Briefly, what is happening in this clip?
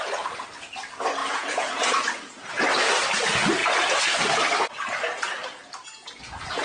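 Rubber boots wading through water in a flooded mine tunnel, each stride sloshing and splashing in repeated surges.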